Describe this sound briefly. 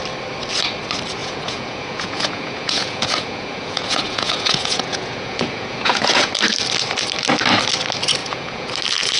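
Hands handling 2015 Donruss Soccer trading cards and their crinkly card-pack wrapper: irregular rustles, crinkles and short scrapes in bursts.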